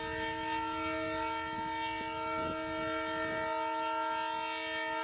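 Diesel locomotive horn of an Indian Railways passenger train sounding one long unbroken blast, a chord of several steady tones, over the low rumble of the train running along the track.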